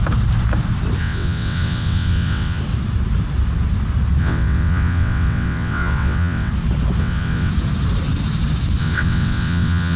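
Steady high-pitched insect chorus, like crickets, over a low rumble, with a few faint clicks and one sharper click about eight and a half seconds in.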